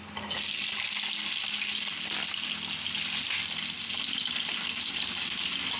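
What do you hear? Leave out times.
Chopped bell peppers hitting hot oil in a nonstick wok.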